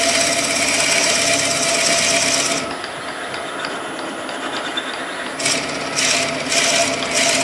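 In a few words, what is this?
lathe drilling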